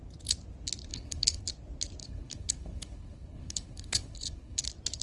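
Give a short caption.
Metal tweezers tapping and clicking against a small flashlight's LED board and plastic head as the board is nudged into centre.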